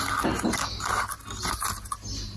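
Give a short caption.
Small cardboard gift box being handled.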